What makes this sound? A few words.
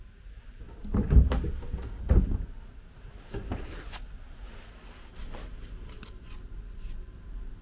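drawer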